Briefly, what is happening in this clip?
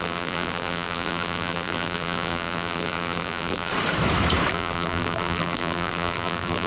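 Steady spring rain falling, an even hiss.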